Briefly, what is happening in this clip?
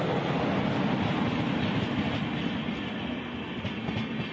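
Indian Railways electric locomotive passing close by, growing louder as it approaches.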